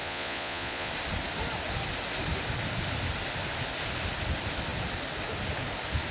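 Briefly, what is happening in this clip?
Steady rush of running water from a mountain stream or waterfall.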